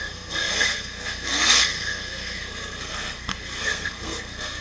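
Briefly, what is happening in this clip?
1984 Yamaha IT200's two-stroke single-cylinder engine revving up and down again and again as the bike is ridden along a dirt trail.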